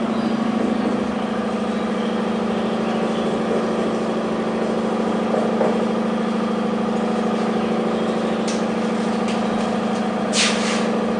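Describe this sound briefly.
Steady mechanical hum with a low drone and fainter higher tones, broken by a few short sharp clicks.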